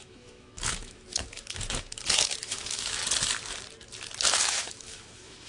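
Crinkling and tearing of a trading card pack wrapper as it is opened, in several rustling bursts between about a half and four and a half seconds in.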